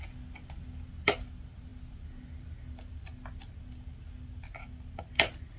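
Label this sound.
cellophane wrapper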